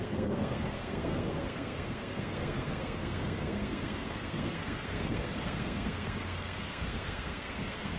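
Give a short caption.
Thunder from a small thunderstorm rolling and rumbling over steady rain.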